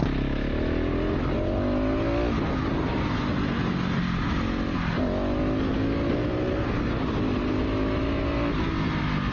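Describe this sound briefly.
KTM 690 SMC R's single-cylinder engine breathing through a full LeoVince exhaust, revving up and down repeatedly as the bike accelerates and slows.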